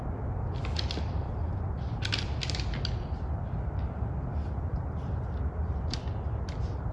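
Antlers of two bucks clacking together as they fight: a short rattle of clicks about half a second in, another about two and a half seconds in, then single clacks later. A steady low rumble runs underneath.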